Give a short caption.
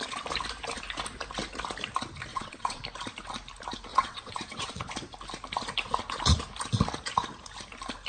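Pit bulls lapping liquid from a plastic tray and licking a yogurt cup: a fast, continuous run of wet laps and licks, with an occasional louder click.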